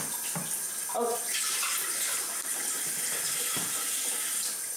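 Kitchen sink tap running a steady stream of water while a glass measuring jug is filled, the rush growing stronger about one and a half seconds in.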